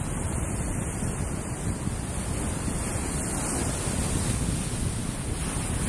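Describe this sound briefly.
Sea waves surging and breaking against boulders on a rocky shore, mixed with wind buffeting the microphone.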